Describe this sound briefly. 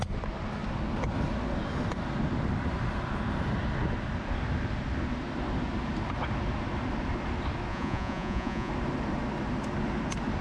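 Steady rushing drone of a large shop drum fan, with a few light clicks of steering-wheel trim and switch parts being handled.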